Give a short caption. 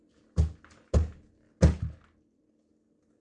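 Black high-heeled ankle boots stomping on smashed pumpkin pieces on a wooden floor.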